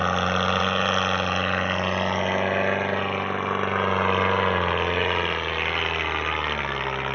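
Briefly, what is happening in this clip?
Belarus 510 tractor's diesel engine working hard, pulling a fully loaded sugarcane trolley.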